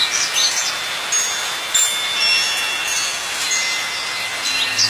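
Small birds chirping in quick short notes, some brief whistled tones among them, over a steady outdoor hiss.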